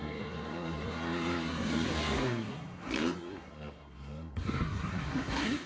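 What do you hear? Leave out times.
450cc four-stroke dirt bike engine revving hard.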